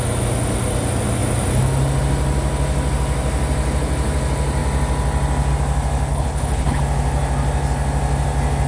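Piston engine and propeller of a single-engine light aircraft running steadily, heard from inside the cockpit, a loud low drone. About one and a half seconds in, its pitch and level step up a little and then hold.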